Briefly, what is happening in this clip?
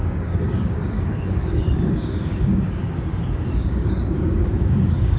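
Steady low rumbling background noise with small birds chirping now and then.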